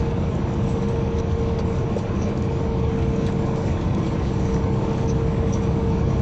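Semi truck's diesel engine idling: a steady low rumble with a constant hum above it.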